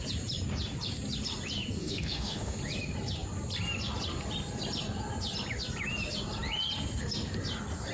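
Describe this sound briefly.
Low-level outdoor background with a scatter of faint clicks and rustles from a Eurasian jay picking through moss with its bill.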